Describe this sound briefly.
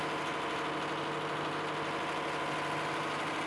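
Caterpillar 3306 inline six-cylinder diesel engine of a 175 kVA generator set, running at a steady, unchanging speed.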